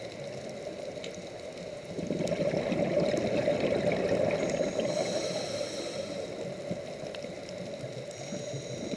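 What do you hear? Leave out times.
Scuba diver's regulator breathing underwater.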